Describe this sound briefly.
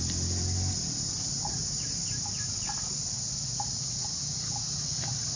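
Steady high-pitched drone of an insect chorus, with scattered short bird chirps over it.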